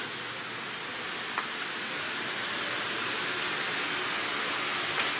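Steady hiss of indoor store background noise that grows slightly louder, with a faint click about one and a half seconds in.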